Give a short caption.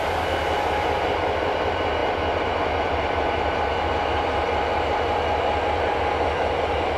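Pair of Illinois Central diesel-electric locomotives rolling slowly by, their engines running steadily.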